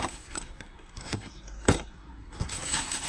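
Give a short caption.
Plastic packaging crinkling and a cardboard box rustling as chainsaw parts are unpacked, with scattered clicks and knocks of parts being handled.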